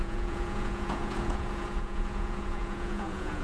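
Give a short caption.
Heavy diesel machinery engine running with a deep, steady rumble.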